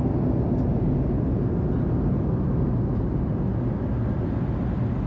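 Steady cabin noise inside a Boeing 737-800 in flight: an even, low rushing drone of the jet engines and airflow past the fuselage.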